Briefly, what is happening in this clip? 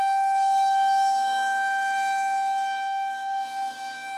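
Federal Signal 2001-130 rotating electromechanical siren sounding a steady tone at constant pitch during a test.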